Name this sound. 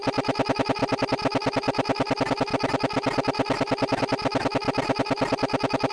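audio stutter effect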